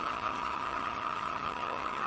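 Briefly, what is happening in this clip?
Steady vehicle engine hum with the faint voices of a crowd of bystanders.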